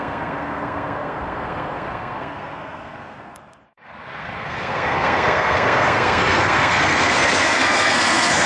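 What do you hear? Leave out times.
Jet airliner engines on landing approach, Airbus A320-family twinjets passing low.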